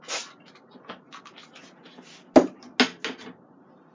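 A short hiss of a trigger oil sprayer misting olive oil over potato wedges in an air fryer basket. Then come a few sharp knocks and clacks of hard objects on the counter, about two and a half to three and a half seconds in; the first knock is the loudest.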